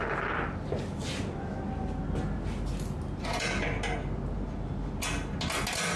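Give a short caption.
Slotted galvanized steel drag chain tray clinking and rattling against its metal brackets and bolts as it is handled and fastened.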